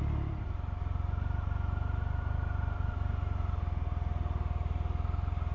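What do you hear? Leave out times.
Cruiser motorcycle engine running at low speed.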